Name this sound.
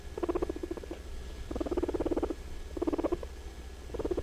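guinea pig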